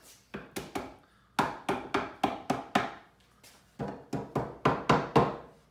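Mallet blows knocking the finger-jointed pine boards of a wooden beehive box together, in three runs of quick sharp strikes about four a second.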